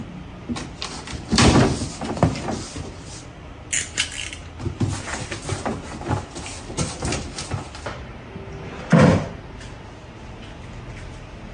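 Cardboard box being opened and handled: flaps scraping and rustling, with scattered small knocks and one sharp knock a little after nine seconds in, the loudest sound.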